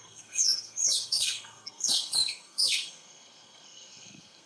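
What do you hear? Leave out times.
Tree squirrel calling: three bouts of rapid, high-pitched chirps, each note sliding steeply downward.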